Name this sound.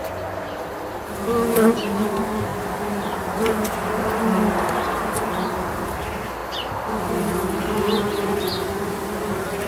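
bumblebee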